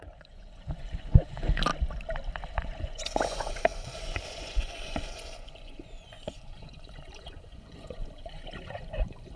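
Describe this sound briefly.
Seawater splashing and gurgling around an action camera at and just below the surface as snorkelers kick with fins.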